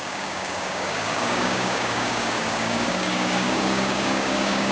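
Wooden boat's engine running hard with a steady drone, under the loud rush of fast-flowing water and the boat's bow wash as it pushes against the current. The engine tone grows stronger about one and a half seconds in.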